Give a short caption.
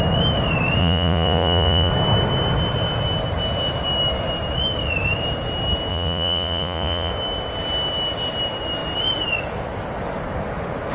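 Distant jet engines of a twin-engine widebody airliner at takeoff thrust: a steady rumbling roar as the jet rolls down the runway and lifts off.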